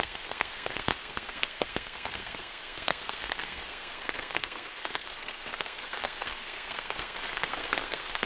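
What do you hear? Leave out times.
Amazon rainforest insects trilling in a steady night chorus of high, pulsing tones.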